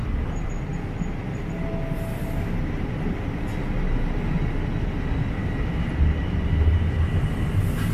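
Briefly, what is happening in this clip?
Toronto subway train.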